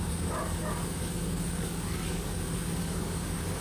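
A steady low hum with an even hiss behind it, and a few faint soft taps.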